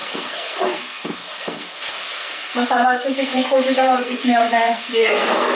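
Thick masala gravy sizzling in a pot as a spoon stirs it, with a few soft scraping strokes in the first couple of seconds; the gravy is cooking down to a finished masala. From about halfway, a woman's voice talks over the sizzle.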